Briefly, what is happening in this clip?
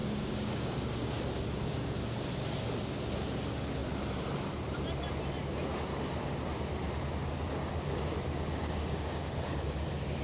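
Boat under way: a steady low engine hum under the rushing water of the wake along the hull and wind on the microphone.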